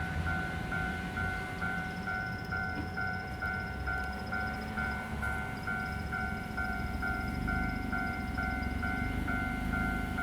Fengzheng Rd., Shoufeng Township - Train traveling through
the sound of Train traveling through, Traffic Sound, Very hot weather
Zoom H2n MS+XY
Shoufeng Township, Hualien County, Taiwan, 28 August 2014, 12:39